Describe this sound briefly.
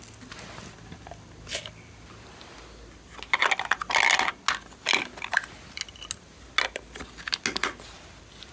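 Small plastic containers and lids handled by hand while clay sprinkles and glitter go into a bowl of slime: scattered sharp clicks and short rustles.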